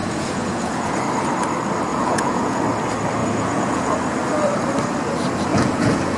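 Steady running-vehicle and road traffic noise around parked police SUVs, with two short knocks about five and a half seconds in.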